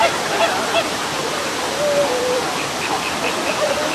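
Flamingos calling: a few short goose-like honks over a steady rushing noise, with a run of quick high chirps starting near the end.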